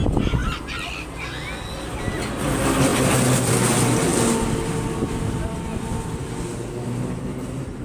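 Steady low hum of a 1958 Eli Bridge Ferris wheel's drive machinery. It swells and takes on a hissing rush for a couple of seconds around the middle, as the car passes the bottom of the wheel, then eases off again.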